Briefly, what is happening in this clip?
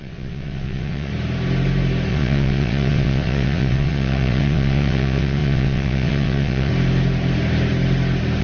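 2023 BMW S1000RR's inline-four engine through an Akrapovič full exhaust.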